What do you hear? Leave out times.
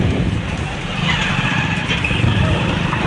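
Motorcycle engine running steadily with wind and road noise while riding, heard from the bike itself as a low, even rumble.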